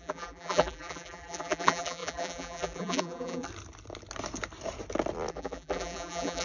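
Cardboard shipping box being handled and pried open: rustling, scraping and tearing of cardboard and packing tape, with scattered small knocks and clicks.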